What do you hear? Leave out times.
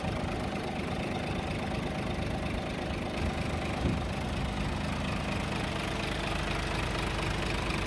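Scania R truck's inline-six diesel engine idling steadily, heard up close in the open engine bay.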